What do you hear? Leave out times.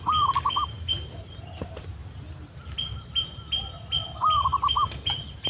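Zebra dove (perkutut) cooing.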